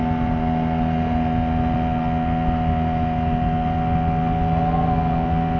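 Small boat's motor running steadily, a constant drone at one fixed pitch.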